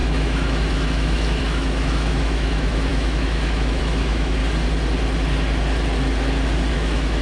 The temperature was just above freezing and the sun cracked through the clouds. The sounds of traffic, construction, and the noon bell of the Haas building are present.